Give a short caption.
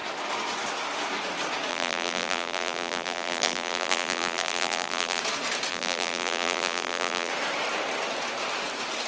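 Hornby O gauge No. 2 Special tank clockwork locomotive running on tinplate track: the spring-driven motor whirs while the wheels clatter over the rail joints, in a steady mechanical rattle. It sets off suddenly at full noise as the brake is released.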